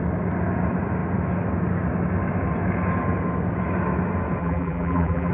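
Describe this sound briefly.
Turboprop airliner flying low on its landing approach: a steady drone.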